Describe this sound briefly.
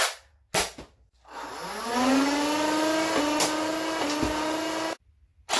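Toy foam-dart blasters (Nerf and Buzz Bee) firing one shot after another: sharp clacks and pops.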